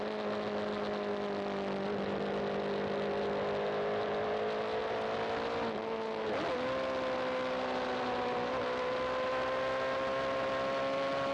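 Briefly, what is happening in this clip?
Sportbike engine at track speed heard from on the bike, over a steady rush of wind.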